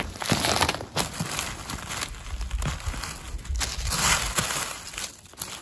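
Dry fallen leaves crackling and rustling in irregular bursts as the leaf litter is walked on and brushed aside by hand.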